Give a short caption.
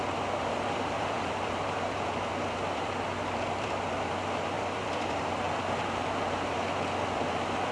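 Steady driving noise of a 1985 Hobby 600 motorhome on a Fiat Ducato base cruising at about 85 km/h: a low, constant engine drone under an even rush of road and wind noise.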